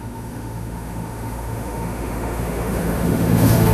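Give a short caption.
A motor vehicle driving past unseen.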